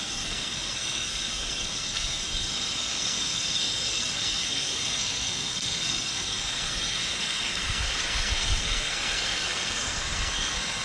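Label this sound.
mini bike engine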